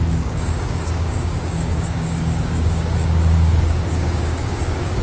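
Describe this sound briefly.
Outdoor ambience.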